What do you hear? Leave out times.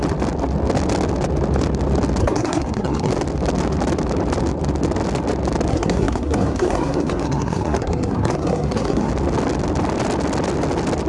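Steady rumbling riding noise: wind buffeting the microphone, with tyres crackling over a loose gravel dirt track.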